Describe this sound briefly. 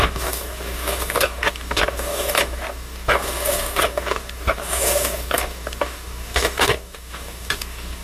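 Paper being worked by hand on a craft mat: rustling, sliding and scraping strokes with scattered clicks and taps.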